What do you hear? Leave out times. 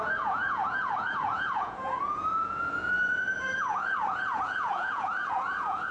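UK police vans' and car's sirens on an emergency run.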